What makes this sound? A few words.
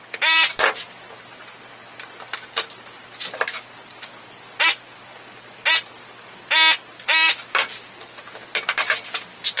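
desoldering gun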